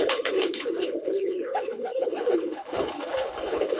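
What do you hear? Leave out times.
A flock of domestic pigeons cooing continuously, many low coos overlapping, with scattered short clicks.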